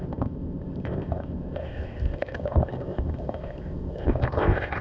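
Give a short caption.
Underwater sound picked up by a freediver's camera.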